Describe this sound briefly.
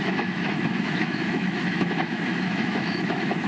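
Steam locomotive hauling a passenger train.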